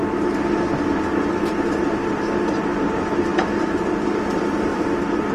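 Steady cabin noise of a Class 159 diesel multiple unit, its underfloor diesel engine droning with a few steady tones over the carriage's running noise. A few faint ticks, and one sharper click about three seconds in.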